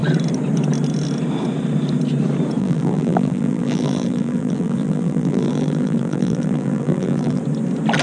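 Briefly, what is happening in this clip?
A hooked bass being fought on a spinning rod from a kayak.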